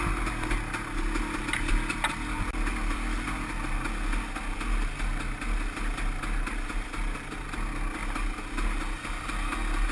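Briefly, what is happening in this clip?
KTM dirt bike engine running on the move along a rough trail.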